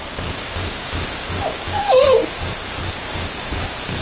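A young puppy gives one short, wavering whimper about halfway through.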